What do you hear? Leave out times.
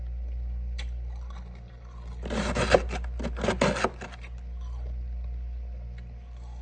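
Spoon scraping packed freezer frost in three bouts of short scrapes.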